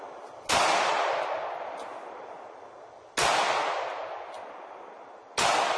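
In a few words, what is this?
pistol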